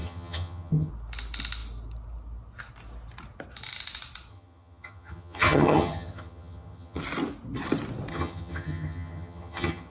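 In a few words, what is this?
scissors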